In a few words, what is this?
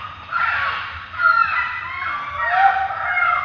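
birds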